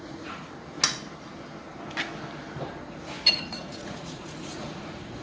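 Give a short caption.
About four light clinks of kitchenware, glass or metal.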